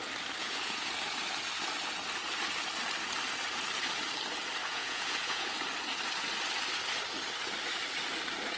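Steady gush of water pouring from a PVC pipe outlet and splashing over raw mutton legs as they are rinsed clean under it.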